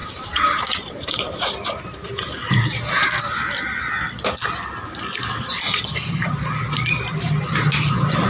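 A spoon stirring a steel bowl of Maggi noodles: soft wet squishing of the noodles, with scattered clicks of the spoon on the bowl and two sharper clinks around the middle. A low steady hum comes in over the last few seconds.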